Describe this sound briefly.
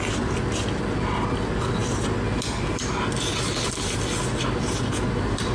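Close-miked eating of a whole spicy sea shrimp: its shell cracking as it is bitten and pulled apart by fingers and teeth.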